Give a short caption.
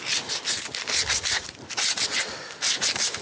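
Emery cloth scrubbing a brass pipe fitting by hand in rapid back-and-forth strokes.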